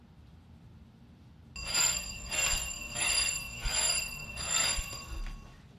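Telephone bell ringing: one ring of about four seconds, pulsing in strength about five times, starting about one and a half seconds in.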